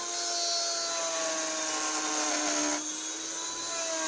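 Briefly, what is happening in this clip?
Electric router cutting a circular groove through an MDF board along a marked circle. Its motor whines steadily, and the pitch sags and recovers several times as the bit is pushed into the cut.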